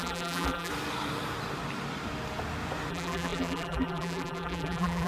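Steady hum of road traffic, with a low engine drone coming in near the end.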